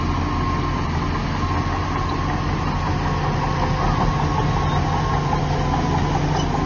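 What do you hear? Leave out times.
Heavy diesel engines of earthmoving machines running steadily under load, with a high whine that rises and falls over the engine note.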